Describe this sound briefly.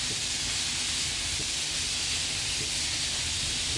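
Narrow-gauge steam locomotive's open cylinder drain cocks blowing steam in a loud, steady hiss as it moves off slowly, clearing condensed water from the cylinders.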